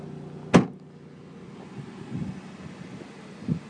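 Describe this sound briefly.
The trunk lid of a 2006 Buick LaCrosse is shut with a single sharp slam, over a steady low hum from the car's idling engine. Two softer knocks follow later.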